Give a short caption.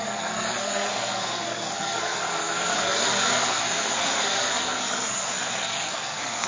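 660 Scarab quadcopter's four electric motors and propellers buzzing in flight, the pitch shifting as the motors change speed.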